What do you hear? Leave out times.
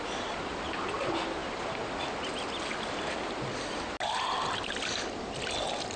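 Steady rush of flowing river water.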